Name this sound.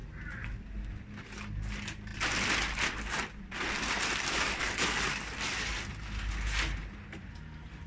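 compost bag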